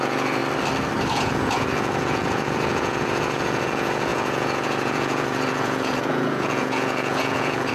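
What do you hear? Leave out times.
Engine-driven hydraulic power unit running steadily as it drives a helical tieback through a wooden bulkhead into the soil.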